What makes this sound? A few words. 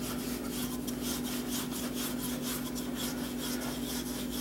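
rolling pin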